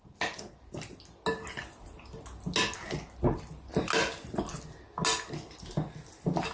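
A metal spoon stirring raw chicken drumsticks through a thick yogurt marinade in a glass bowl: irregular wet squelches and slaps, with a few sharper taps.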